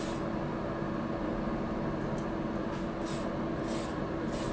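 Short hisses of a Tamiya aerosol spray paint can, laying light coats on a model car body: one at the very start, then three quick ones near the end. Under them runs the steady hum of a spray booth's extraction fan.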